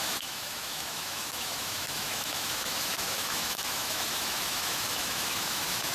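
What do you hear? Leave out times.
Steady rain hissing down, dotted with scattered sharp drop ticks.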